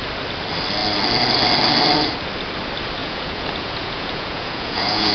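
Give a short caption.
A sleeping man snoring through a slightly open mouth.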